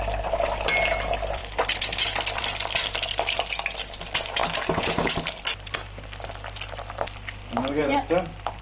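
An egg frying in a non-stick pan of hot oil: a loud sizzle full of spitting crackles starts about two seconds in as the egg hits the oil, then eases off after about six seconds. A silicone spatula nudges the egg in the pan.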